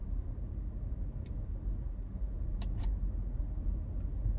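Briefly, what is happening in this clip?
Steady low rumble of road and engine noise inside a moving car's cabin.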